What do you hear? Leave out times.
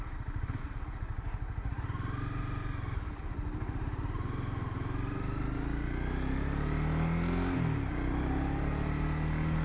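Honda CBR300R's single-cylinder engine pulling away and accelerating through the gears. The pitch climbs in each gear and drops back at three upshifts.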